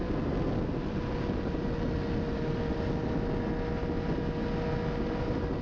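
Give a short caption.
Yamaha MT-09's inline three-cylinder engine through an imitation Akrapovic exhaust, cruising steadily.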